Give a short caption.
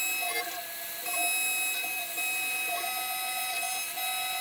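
CNC 6040 router milling an aluminium plate.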